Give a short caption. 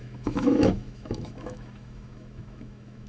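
Clicks and knocks of hands working a compressor's plastic handle housing with side cutters, cutting into the old power cable.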